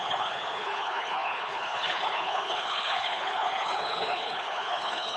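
Spectators cheering swimmers on: a steady, dense wash of many voices with scattered shouts and whoops.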